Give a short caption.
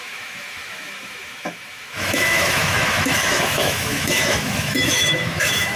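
Metal spatula stirring red leafy greens in a metal wok, scraping and clinking against the pan over the sizzle of frying.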